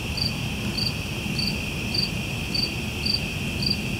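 Crickets chirping: a steady high trill with a short higher chirp repeating just under twice a second.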